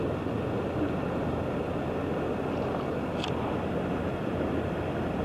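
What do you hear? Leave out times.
Steady low drone of a passing inland motor cargo barge's diesel engine carried across the river, with a faint wash of wind and water.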